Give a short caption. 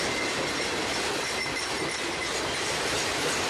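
Freight train cars rolling past close by: a loud, steady clatter and rush of steel wheels on rail, with a faint thin high tone running through it.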